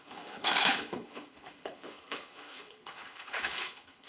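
Cardboard box being opened by hand: its flaps pulled apart and the box handled, giving a few short scraping, rustling bursts, the loudest about half a second in and again near the end.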